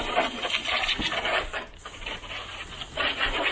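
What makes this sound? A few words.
hose spray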